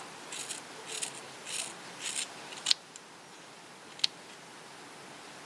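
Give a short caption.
Scissors snipping through the strands of a yarn tassel to trim its ends even. A run of about five quick snips comes first.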